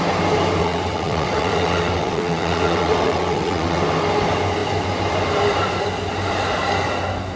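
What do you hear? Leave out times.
JR East Yamanote Line E235-series electric train passing over a level crossing.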